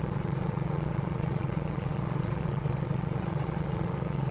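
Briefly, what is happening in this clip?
Single-cylinder engine of a Trailmaster Hurricane 200X mini bike running at a steady, even speed while riding, with no revving up or down.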